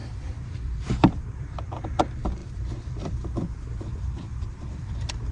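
Scattered light clicks and taps of a bolt being worked loose and handled among the interior trim and brackets, at irregular intervals rather than a steady ratchet rhythm, over a steady low hum.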